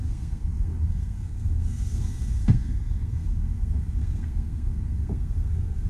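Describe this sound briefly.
Steady low rumble of a high-speed train running, heard from inside the passenger cabin.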